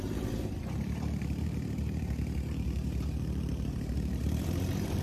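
Dune buggy engine running with a steady low hum.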